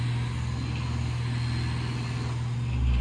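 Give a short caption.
Handheld angle grinder grinding on the steel plate of a large circular sawmill blade, over a steady low hum.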